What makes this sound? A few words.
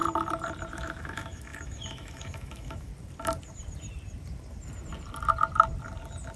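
pouring liquid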